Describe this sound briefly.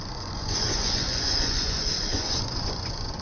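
Fishing reel being cranked against a hooked fish, a mechanical whirring and clicking, over a steady outboard motor running and water rushing past the hull.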